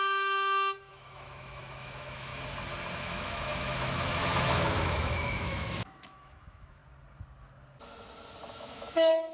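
Freight locomotive's horn sounding one loud note for about a second, followed by the train's rumble swelling as it approaches and runs past on the rails. The sound cuts off abruptly about five and a half seconds in, and a second short horn blast sounds near the end.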